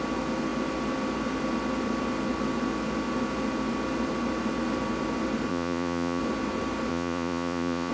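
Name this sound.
room hum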